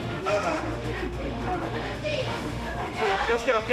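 Studio chatter: several voices talking and calling out over one another, over a steady low hum.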